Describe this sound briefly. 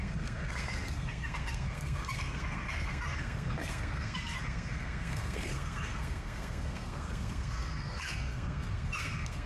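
Crows cawing at irregular intervals: short, harsh calls, some in quick clusters, over a steady low rumble.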